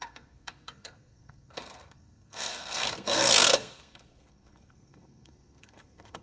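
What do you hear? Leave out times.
A hand ratchet clicks in short runs as a 10 mm bolt is threaded back in through a bracket.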